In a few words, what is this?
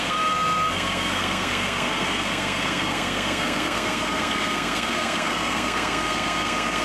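reversing alarm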